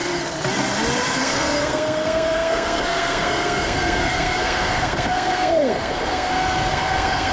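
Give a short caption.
The 48-volt, 2,000-watt electric motor of a chain-drive Razor MX400 mini bike under throttle.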